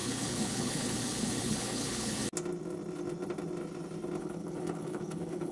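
Kitchen garbage disposal running with the tap on: a steady motor hum under the hiss of running water, which cuts off about two and a half seconds in. Then water dripping, separate drips over a steady low hum, until it stops near the end.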